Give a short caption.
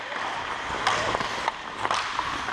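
Ice hockey skates scraping and carving on rink ice, with sharp clacks of sticks and puck scattered throughout.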